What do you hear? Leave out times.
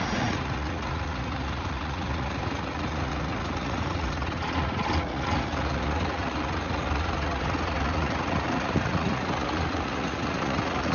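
High-clearance tractor engine running steadily as the tractor drives through sugarcane rows, with short clusters of clicks and rustles at times.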